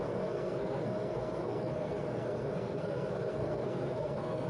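A steady mechanical hum with hiss, unchanging throughout, like a running fan or motor.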